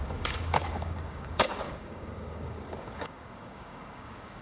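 Skateboard riding along a granite ledge: a low rolling rumble of wheels and trucks, with several sharp clacks of the board, the loudest about one and a half seconds in. The rolling stops about three seconds in.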